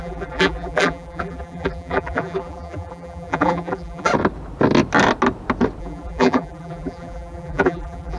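Plastic zip ties being threaded through holes in a plastic car bumper and wheel-arch liner and pulled through, making short, irregular rasps, scrapes and clicks of plastic on plastic.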